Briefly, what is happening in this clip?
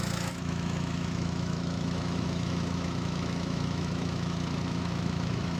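Small boat engine running steadily, pushing the wooden boat across the water.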